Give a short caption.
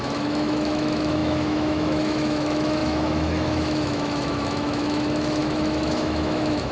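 Volvo B7TL double-decker's 7-litre six-cylinder diesel pulling under power, heard from inside the saloon, with a loud steady whine (the bus's 'hoover' sound) over the engine rumble.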